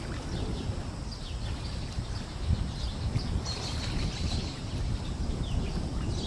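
Steady low rumble of wind and water, with faint, high, short falling bird chirps several times, clearest about three and a half seconds in.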